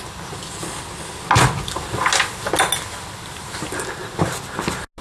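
Handling noises on a workbench: a brief rustle, then one sharp knock about one and a half seconds in and a few lighter clicks of small objects being picked up and set down.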